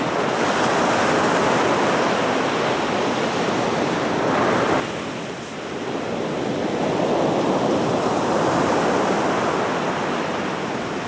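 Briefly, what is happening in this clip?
Ocean surf breaking on a sandy beach and washing up the shore, a steady rush that swells and fades in slow surges.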